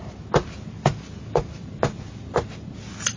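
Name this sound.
footsteps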